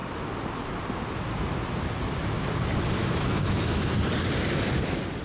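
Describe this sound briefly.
Ocean surf breaking and washing where the river meets the sea, with wind buffeting the microphone.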